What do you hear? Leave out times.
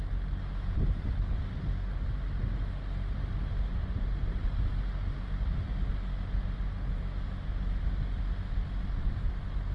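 A vehicle engine idling steadily, with wind buffeting the microphone in irregular low gusts.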